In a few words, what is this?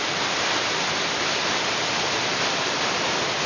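waterfall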